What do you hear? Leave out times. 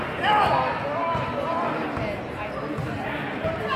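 A basketball being dribbled on a hardwood gym floor, with indistinct shouts and chatter from players and spectators echoing in the large gym.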